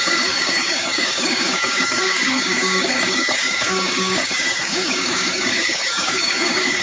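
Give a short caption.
Stepper motors of a CNC 3018 desktop engraver running in short start-stop moves as they carry the laser head over the workpiece, over a steady hiss.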